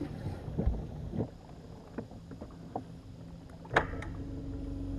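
Knocks and thumps on a fibreglass bass boat as someone moves about on it, then a sharp knock about four seconds in, after which a small electric motor on the boat starts a steady hum.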